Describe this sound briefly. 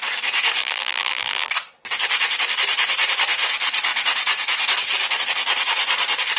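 A stainless steel knife part of a Zero Tolerance 0560 rubbed rapidly back and forth by hand on emery cloth, a steady rhythmic scratching of hand sanding that smooths rough edges and jimping.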